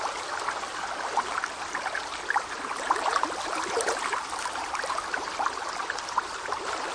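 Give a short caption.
Water trickling steadily in a shallow crab tank, full of fine crackling, with a couple of slightly louder stretches.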